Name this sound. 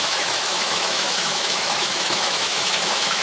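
waterfall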